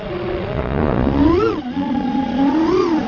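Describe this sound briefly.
A racing quadcopter's brushless motors and three-blade propellers whine as the pilot works the throttle, the pitch swinging up and down.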